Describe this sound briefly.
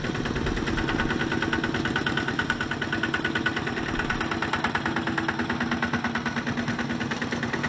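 Single-cylinder diesel engines of two-wheel walking tractors chugging with a fast, even beat as they pull loaded trailers.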